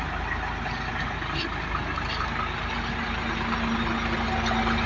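Heavy truck running: a steady engine and road noise, with a steady hum of one pitch coming in about three seconds in.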